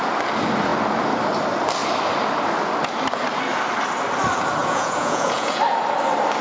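Ice hockey play: skate blades scraping and carving the ice, with a few sharp clacks of sticks on the puck and a voice calling out briefly near the end.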